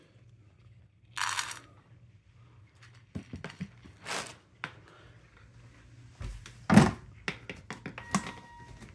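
Plastic pet-food bins handled and dry kibble scooped out with a plastic spoon: a few short rattling, rustling bursts and scattered clicks, the loudest a thump about six and a half seconds in.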